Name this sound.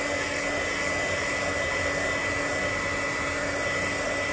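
electric blower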